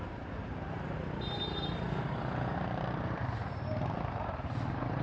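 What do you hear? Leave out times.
Motorcycle engine running at low speed in slow street traffic, a steady low hum.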